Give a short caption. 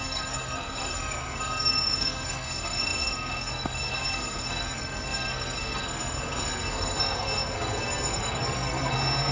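Level crossing warning bell ringing steadily.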